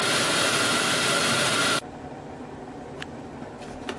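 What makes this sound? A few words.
running water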